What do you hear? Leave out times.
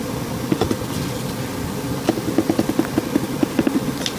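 Serrated knife sawing through a sponge cake layer around a glass bowl.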